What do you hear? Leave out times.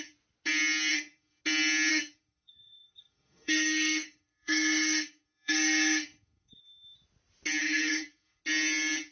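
Simplex 4051 fire alarm horns sounding the Code 3 temporal pattern.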